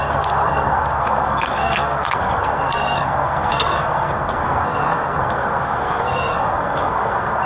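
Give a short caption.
A Becker BK16 knife cracking through a raw chicken's rib bones while cutting out the backbone on a wooden board.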